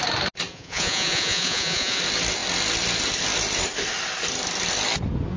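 Electric demolition hammer with a chisel bit hammering into a concrete floor, the loud, clattering "ghat ghat" of construction. It cuts out briefly about half a second in, resumes, and stops suddenly near the end.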